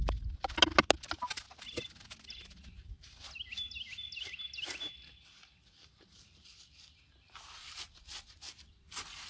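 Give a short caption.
Rocks being reset by hand in a dry-stacked stone catch basin: a run of irregular sharp knocks and scrapes of stone on stone and on wet clay.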